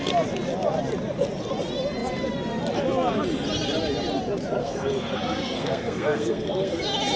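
Goats bleating several times, with people talking in the background.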